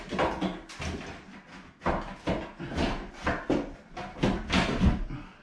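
Irregular knocks, clatter and scraping as a Panasonic WhisperFit EZ retrofit exhaust fan is pushed by hand up into its ceiling housing, with a sharper knock about five seconds in.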